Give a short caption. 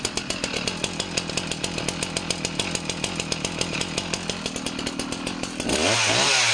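Husqvarna 266 two-stroke chainsaw (50 mm piston, 34 mm stroke) idling.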